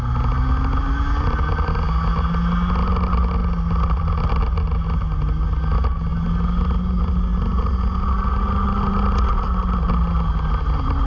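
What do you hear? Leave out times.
Racing kart engines at full throttle heard onboard. The engine pitch drops several times as the karts slow for corners and climbs again on the straights, over a dense, steady low rumble.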